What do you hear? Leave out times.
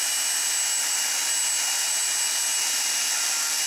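Hougen HMD130 magnetic drill starting up and cutting a hole through steel tubing with a RotaLoc Plus annular cutter. Its motor whine rises as it spins up.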